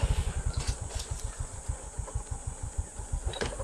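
Motorcycle engine idling with a regular putt-putt beat that slows as the revs drop, fading out near the end. A few light clicks sound over it.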